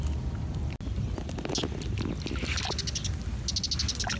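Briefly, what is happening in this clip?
Small splashes and dripping from shallow paddy water being scooped by hand over a baby monkey being bathed.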